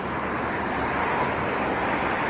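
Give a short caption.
Wind noise on the microphone.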